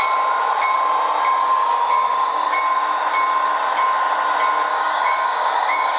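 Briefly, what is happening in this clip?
Sound decoders in HO scale model diesel locomotives, an Athearn DDA40X with a Tsunami decoder and an SD40-2 with an Econami decoder, playing EMD diesel engine sound through their small speakers as the train runs past.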